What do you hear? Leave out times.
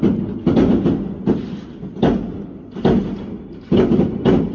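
Fireworks going off.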